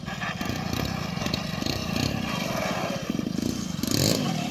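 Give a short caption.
Radio-controlled aerobatic model airplane's engine running as it taxis along the runway, its pitch rising and falling with the throttle.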